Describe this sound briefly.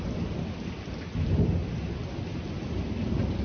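Steady heavy rain.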